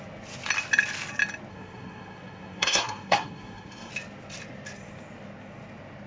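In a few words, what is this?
kitchen utensils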